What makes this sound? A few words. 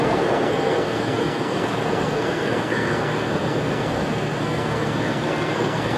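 vehicle engine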